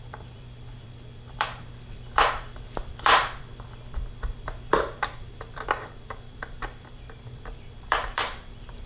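Scattered light clicks and taps of a precision screwdriver working the tiny pentalobe screws on a MacBook Air's aluminium bottom cover, the loudest about three seconds in and two close together near the end.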